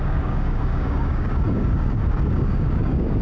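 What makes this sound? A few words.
siren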